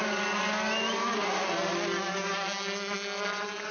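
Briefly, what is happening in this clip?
Peugeot 208 rally car engine revving hard, its pitch climbing and dropping again and again through the gear changes as it drives up twisting tarmac road.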